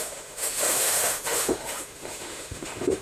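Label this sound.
dog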